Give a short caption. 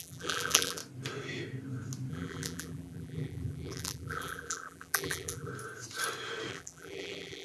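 Light clicks and clatter of a carbon-fibre cinewhoop frame with plastic ducts being handled and turned over in the hands.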